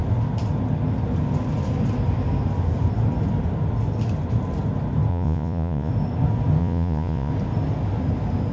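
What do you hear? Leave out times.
A 71-931M Vityaz-M low-floor tram running along the line, heard from inside the car: a steady rumble of wheels on rail with a faint high whine over it.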